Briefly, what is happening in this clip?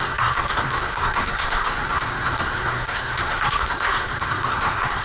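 Typing on a computer keyboard: a faint, irregular run of key clicks as a sentence is typed.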